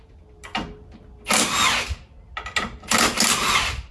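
A power tool undoing the front ball joint bolts on a VW Caddy's hub, run in two short bursts, the second a little longer, with a few light clicks of the tool and parts between them.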